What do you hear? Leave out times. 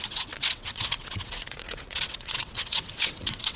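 3x3 Rubik's cube being turned quickly in the hands during a blindfolded solve: a stream of rapid plastic clicks and clacks that thickens and thins, with brief pauses.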